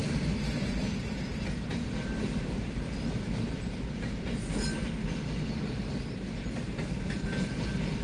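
BNSF double-stack intermodal freight train rolling past a grade crossing: a steady rumble of its wheels on the rails.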